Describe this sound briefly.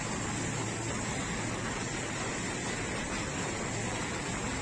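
Passenger train running on the track, heard from an open door or window: a steady, loud running noise with a low hum.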